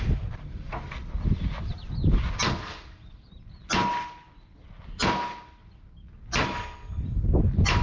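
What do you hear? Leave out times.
Sledgehammer blows on the steel chassis frame rail of an accident-damaged Mercedes truck being repaired.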